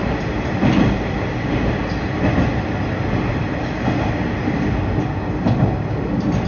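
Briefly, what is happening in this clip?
Tarumi Railway diesel railcar running, heard from inside the passenger cabin.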